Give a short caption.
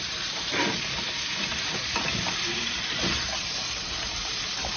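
Rice, squid and prawns frying in oil in a paella pan, sizzling steadily while a wooden spatula stirs and scrapes through them.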